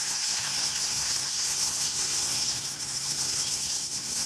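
Plastic cereal bag liner full of cereal crinkling and rustling steadily as a hand digs through it.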